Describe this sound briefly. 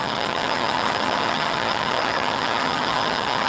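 Diesel locomotive engine running steadily as a Czech class 742 shunting locomotive approaches slowly.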